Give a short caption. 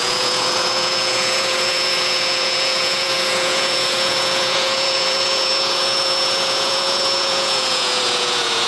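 Festool Domino DF 500 joiner running with its dust-extraction hose attached while cutting mortises.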